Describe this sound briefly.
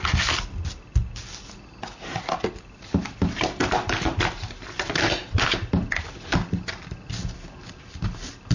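A deck of oracle cards being shuffled by hand: repeated bursts of cards slapping and sliding against each other.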